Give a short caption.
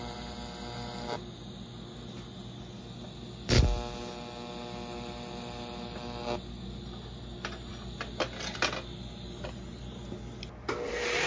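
TIG welding a copper tube with twisted stranded copper wire as filler rod at about 80 to 100 amps: a steady buzzing hum with scattered clicks.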